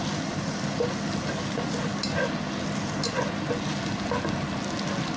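Chopped onion and garlic sizzling in hot peanut and sesame oil in a pot, with a spatula stirring them and clicking against the pan now and then.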